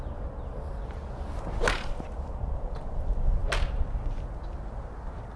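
Forged blade iron striking a golf ball off a range mat: one sharp crack about two seconds in, then a fainter crack nearly two seconds later.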